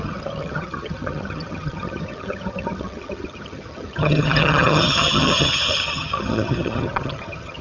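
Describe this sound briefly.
Scuba regulator breathing underwater.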